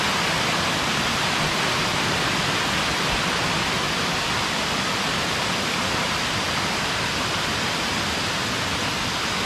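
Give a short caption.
Waterfall rushing steadily.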